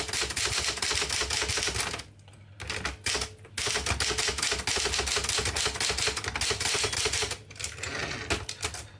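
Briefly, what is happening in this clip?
1958 Adler Special manual typewriter being typed on at a fast pace: a rapid clatter of type bars striking the paper, broken by several brief pauses.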